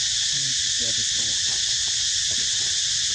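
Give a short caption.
Steady, unbroken buzzing chorus of insects.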